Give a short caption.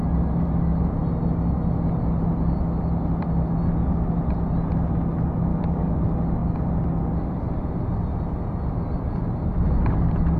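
Volvo truck's diesel engine and road noise heard from inside the cab while cruising on the highway: a continuous low drone.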